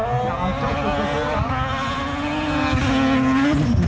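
Off-road rally car's engine held at high revs as the car approaches, its note growing steadily louder. Near the end it passes close by, and the pitch drops sharply.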